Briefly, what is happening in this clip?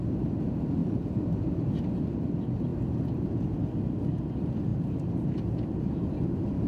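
Steady low-pitched engine and airflow noise inside the cabin of an Airbus A330 in its climb after takeoff.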